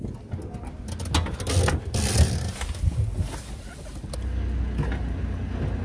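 Metal hooks and buckles of wheelchair tie-down straps clicking and rattling as they are released. A steady low hum starts about four and a half seconds in.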